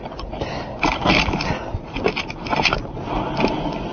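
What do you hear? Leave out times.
Clatter and scraping of a dog sled's metal snow hook being handled and set in the snow, with several sharp knocks and one click.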